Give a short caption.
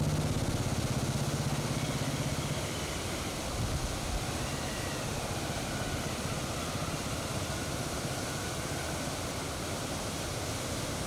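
Steady roar of a rain-swollen stream in spate, brown floodwater rushing fast over rocks and through bushes.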